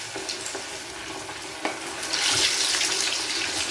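Marinated chicken pieces deep-frying in hot oil in a pot: a steady sizzle with scattered crackles, growing louder a little past halfway.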